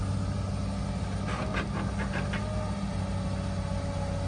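A steady low hum like an idling engine, with a few light scrapes and clicks of a plastic toy excavator bucket digging into sand about two seconds in.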